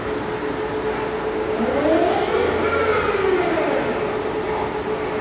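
Six-axis industrial robot arm's servo motors whining over a steady hum. The whine rises and falls in pitch twice as the arm speeds up and slows down through its moves.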